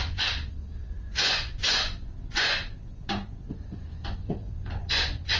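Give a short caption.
Compressed-air blow gun giving a run of short puffs, about fifteen at irregular intervals, blowing drill chips out of the lathe's electrical box.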